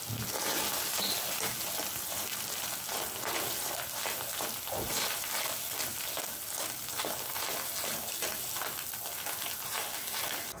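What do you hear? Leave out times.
Thick white sauce sizzling and bubbling in a hot pan as a silicone whisk stirs it, with many small pops and scraping clicks.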